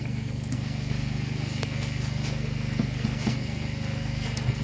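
Small fishing boat's engine running steadily, an even low drone, with a few faint clicks over it.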